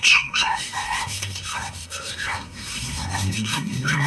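Pomeranian whining: a sharp yip about a quarter second in, then a run of short whimpers that bend up and down in pitch. Under it, a cloth scrubs a paste across the tarnished brass pan of an antique scale with a scratchy rubbing.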